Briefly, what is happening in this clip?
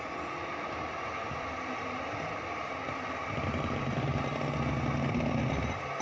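Electric hand mixer running steadily, its beaters creaming butter and powdered sugar into buttercream.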